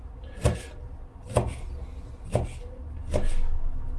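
Kitchen knife chopping garlic cloves on a wooden cutting board: single short knocks about once a second, five in all, with a longer, louder stretch of cutting near the end.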